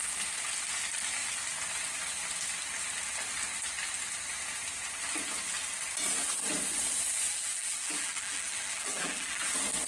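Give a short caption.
Noodles and scrambled egg frying in a pan over a gas flame, sizzling steadily, with steel tongs clattering and scraping in the pan as the noodles are tossed and stirred.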